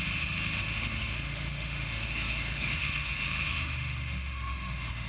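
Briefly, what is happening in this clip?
A car's engine running steadily at speed in fourth gear, heard from on board over a broad hiss of road and wind noise. Late on, the hiss falls away and the engine note shifts as the car slows and drops into third.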